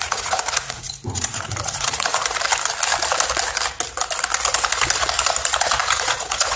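Plastic balloon whisk beating a thin egg, sugar and orange-juice mixture in a glass bowl: rapid, steady clicking of the tines against the bowl, with a brief pause about a second in.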